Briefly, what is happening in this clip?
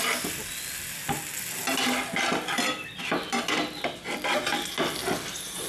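Butter sizzling steadily under slices of bread toasting in a hot non-stick frying pan.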